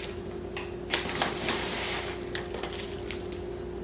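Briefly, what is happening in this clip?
Metal tablespoon scooping Epsom salt out of a plastic bag and tipping it into a glass measuring cup, again and again.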